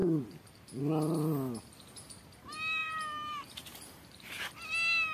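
A tabby cat yowling in a series of drawn-out calls: a low, growly one about a second in, then two higher, steadier ones. A sharp click comes near the end.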